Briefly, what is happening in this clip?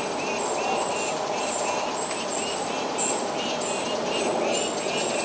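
Woodland insects chirping: a steady high pulsing chirp and a lower, faster chirping over a faint outdoor hiss. Late on come a few soft clicks.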